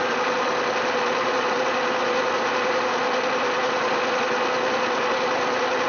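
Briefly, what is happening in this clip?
Milling machine running with a fly cutter taking a light cut across a cast aluminium workpiece: a steady machine hum with one strong steady tone.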